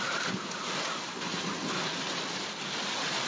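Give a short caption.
Heavy rainstorm with strong gusting wind: a loud, continuous rush of rain and wind, with the wind buffeting the microphone. It starts a moment in.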